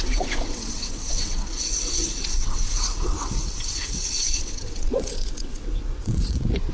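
Spinning reel being cranked to retrieve line, its mechanism giving a light continuous rattle with small clicks.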